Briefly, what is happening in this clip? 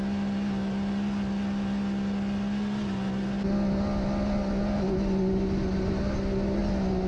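Can-Am Maverick X3 Turbo's turbocharged three-cylinder engine at full throttle, held at a steady high pitch during an uphill drag run from a standing start in the sand, heard from inside the cabin.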